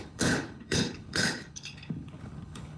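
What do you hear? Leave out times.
Hammer blows on metal driving a stuck wheel bearing out of an old wagon wheel's hub.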